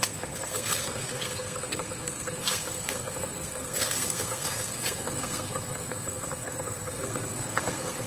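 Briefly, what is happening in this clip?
Dry leaves rustling and crackling in short, irregular bursts on the forest floor as a macaque shifts about, over a constant faint high whine.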